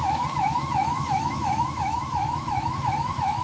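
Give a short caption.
Police siren in a fast, repeating yelp over the rumble of several police motorcycles riding slowly in a group.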